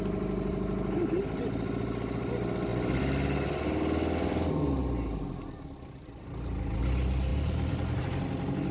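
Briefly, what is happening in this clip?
A vehicle's engine heard from on board while driving, with road noise.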